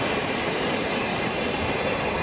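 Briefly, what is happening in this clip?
Old-type passenger coaches of a steam-hauled train rolling past close by, a steady loud rumble of steel wheels on the rails.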